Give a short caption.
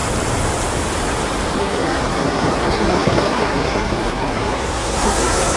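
Ocean surf washing onto a beach.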